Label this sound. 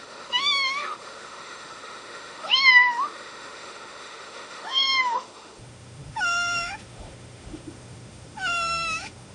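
cat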